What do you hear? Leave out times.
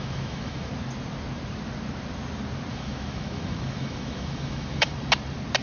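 Distant diesel locomotive rumbling steadily, with insects chirring high in short patches.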